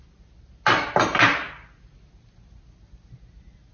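Three quick knocks in close succession about a second in, each dying away briefly: the bonsai's root ball and the scissors being set down on a wooden board.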